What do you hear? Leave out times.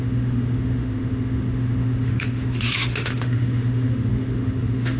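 Battery-powered electric motor of a K'nex toy truck running steadily, turning its plastic gear train with a low hum.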